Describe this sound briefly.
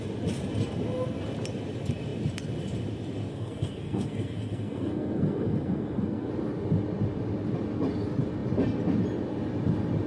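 Indian Railways express passenger train running at speed: a steady rumble of the coaches with scattered clicks of the wheels over the rails.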